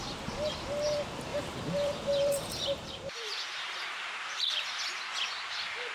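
Small birds chirping in short, scattered calls over a steady background hiss. The low background drops away suddenly about three seconds in, while the chirping goes on.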